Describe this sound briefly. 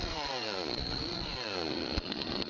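Top-handle chainsaw running flat out as it cuts into the maple trunk.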